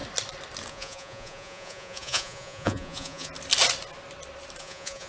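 Hands handling Bowman Chrome trading cards and a foil pack wrapper on a table: scattered soft taps and clicks, with a short, louder crinkle of the wrapper a little after three and a half seconds in.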